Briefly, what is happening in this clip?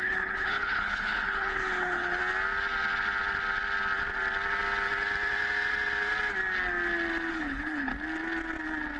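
BMW S1000RR superbike's inline-four engine heard at full race pace from a tail-mounted camera: it holds a high pitch.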